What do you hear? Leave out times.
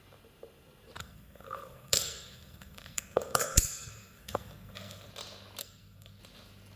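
Coins clinking as they are dropped one at a time into a small piggy bank and knocked about on a wooden table: several sharp, briefly ringing clinks spread irregularly, with lighter clicks and rattles between.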